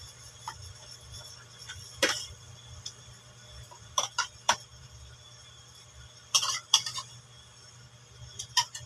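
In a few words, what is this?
cutlery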